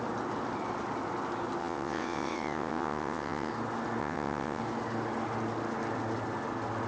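One short, pitched bird call about two seconds in, with a fainter call just after it, over a steady low engine hum.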